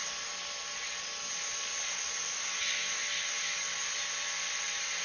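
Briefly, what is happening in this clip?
Iwata HP-CS Eclipse airbrush spraying.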